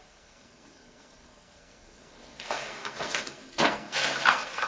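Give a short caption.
A single sharp click.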